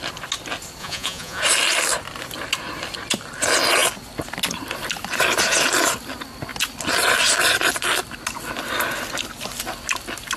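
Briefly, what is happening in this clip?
A person eating soft, juicy fruit close to the microphone: repeated wet mouth noises from biting, chewing and sucking the flesh, with short clicks in between.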